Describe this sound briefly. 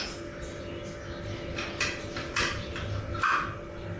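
Small metal clicks and clacks, about eight spread irregularly, as the folding pot-support arms of a compact portable gas stove are swung open and set in place.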